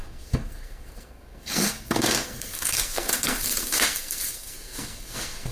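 Plastic shrink-wrap being torn and crinkled off a sealed trading-card box, in irregular rustling bursts with a few sharp clicks.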